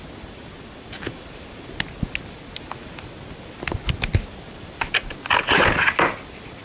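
A prop wand and its presentation box being handled: scattered light taps and clicks, then a louder cluster of knocks and rustling about five and a half seconds in, as a hand takes hold of the wand in the box.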